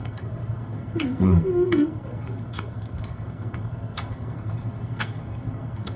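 Mouth noises of eating seafood by hand: scattered sharp smacks and clicks of lips and teeth on crab and shrimp shell. A short murmured voice sound comes about a second in, over a steady low hum.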